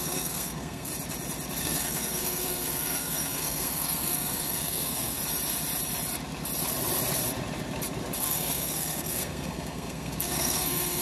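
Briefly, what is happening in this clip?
Homemade bandsaw mill ripping a slab of old teak lengthwise: a steady, loud sawing noise.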